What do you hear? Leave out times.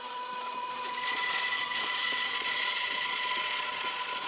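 Band saw running and cutting a curve through a thick wooden board: a steady whine over the rasp of the blade in the wood, easing off briefly a few times as the feed pauses.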